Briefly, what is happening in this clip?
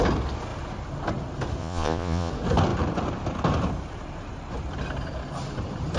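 Mack LR garbage truck with a Curotto-Can arm at work: the engine runs steadily under a string of irregular knocks and clanks from the arm and body handling carts.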